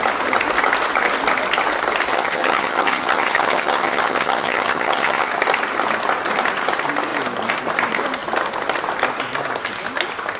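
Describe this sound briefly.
Audience applauding.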